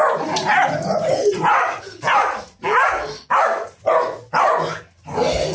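Italian greyhound barking: a quick run of short barks, about two a second.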